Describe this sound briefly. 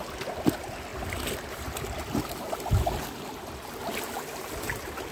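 Shallow stream running over rocks, with footsteps on stones, brushing through shrubs and a few dull thumps.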